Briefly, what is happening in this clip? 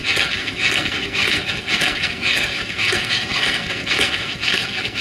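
A human hand clapping against a robot's rigid hand.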